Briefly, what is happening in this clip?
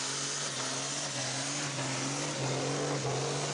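Diesel tractor engine running flat out at steady high revs while pulling a weighted brake sled.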